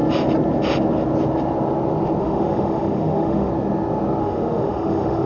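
Small boat motor giving a steady low hum with a few held tones. Near the start come three or four brief scratchy rustles.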